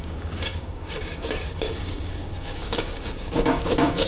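Large knife cutting down the back of a whole raw chicken: scattered clicks and crunches as the blade works along the backbone, turning into a dense run of crunching near the end.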